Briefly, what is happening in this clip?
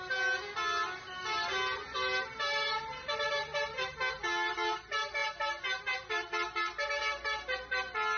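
Tour bus's 'telolet' multi-tone horn playing a rapid tune of short tooting notes, over a low engine rumble.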